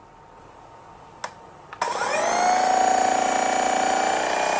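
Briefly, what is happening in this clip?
Theragun PRO percussive massage gun switched on and run in the air.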